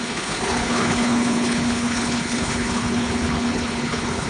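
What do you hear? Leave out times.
Scania DC12 inline-six diesel engine of a 350 kVA generator set running at a steady speed: a constant hum with a steady tone.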